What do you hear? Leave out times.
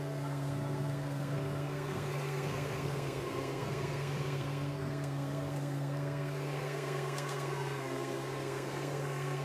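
Bobcat E10 mini excavator's diesel engine running steadily under hydraulic load while the arm digs and dumps soil. The engine's hum sags briefly a few times as the load comes on.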